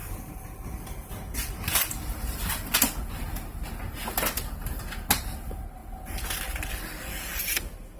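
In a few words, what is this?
handling noise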